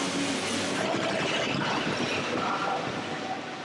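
Indoor pool hall ambience: a steady, reverberant background hiss with faint, indistinct voices.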